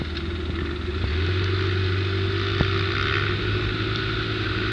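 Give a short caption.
ATV engine running at low speed, heard from the machine itself.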